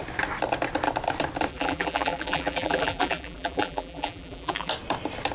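Phillips screwdriver turning small screws out of a Maxtor OneTouch II external hard drive case: a run of light, irregular clicks and ticks, several a second.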